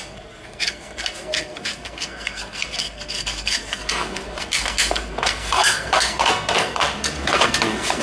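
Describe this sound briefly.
Metal hand tool scraping and picking at old gasket and coolant residue on the water-pump seat of a VW/Audi diesel engine block, in quick irregular strokes that clink against the metal.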